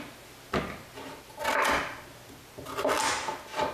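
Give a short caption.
Chef's knife chopping a raw carrot into pieces on a plastic cutting board.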